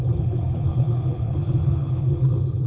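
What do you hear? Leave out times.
Steady low rumble of water as heard underwater.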